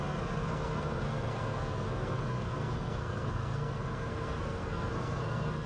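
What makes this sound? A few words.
truck engine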